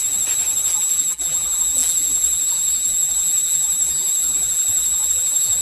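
Steady high-pitched insect drone: one constant tone with a fainter one an octave above, over low background noise. It drops out very briefly about a second in.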